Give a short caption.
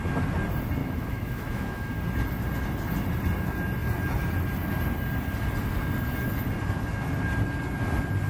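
Autorack freight cars rolling slowly past: a steady low rumble of steel wheels on rail, with scattered knocks from the wheels and couplers and a faint steady high-pitched tone throughout.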